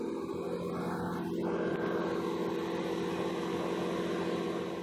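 A small motor running steadily with an even hum. A hiss joins it about one and a half seconds in.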